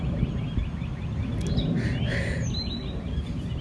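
Outdoor ambience with a bird calling: a run of short high chirps, about four a second, that fades out after a second or so, then a few different rising and falling calls about two seconds in, all over a low background rumble.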